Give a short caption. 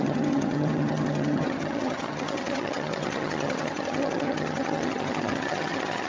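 An engine running with a fast, even clatter.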